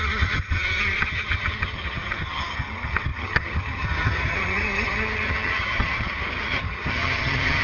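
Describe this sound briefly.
Motocross bike engine revving hard as the bike is ridden round the track, its pitch repeatedly climbing and dropping with the throttle and gear changes. Heavy wind rumble on the helmet-mounted camera, with scattered knocks from the bike over the rough track.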